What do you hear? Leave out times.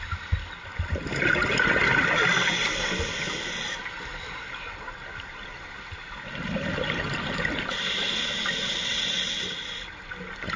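Scuba diver breathing through a regulator underwater.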